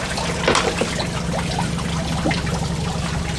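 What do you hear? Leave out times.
Water sloshing and trickling, with a low steady hum underneath and a couple of sharp knocks.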